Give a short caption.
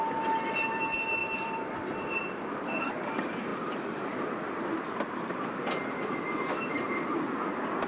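Miniature park train's cars rolling past on their steel wheels, the wheels squealing in on-and-off high-pitched tones over a steady rolling rumble, with a couple of sharp clacks late on. The sound slowly fades as the cars move away.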